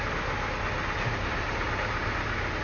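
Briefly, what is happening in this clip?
Band sawmill's power unit running steadily at idle, the blade not cutting, with a few light knocks as the teak log is handled on the carriage.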